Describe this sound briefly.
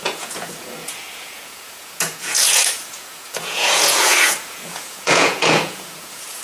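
Scissors cutting the packaging of a large boxed book.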